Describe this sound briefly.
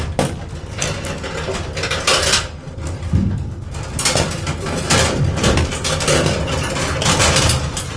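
Wires and plastic wire nuts being handled and pulled along the sheet-metal housing of an open fluorescent light fixture. The sound is irregular scraping, rustling and small clicks and rattles.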